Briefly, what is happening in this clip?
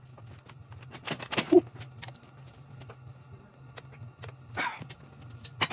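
Metal tools and loose engine parts clinking and clanking during engine disassembly.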